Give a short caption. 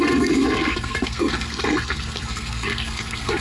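1955 Eljer Duplex toilet flushing from an overfilled tank.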